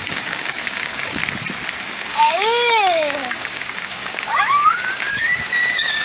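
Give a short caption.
Steady rain hissing down on the pond and grassy bank.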